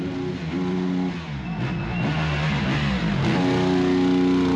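Motocross dirt bike engine running at low speed, its note rising and falling as the throttle is worked, growing louder as the bike comes close about four seconds in.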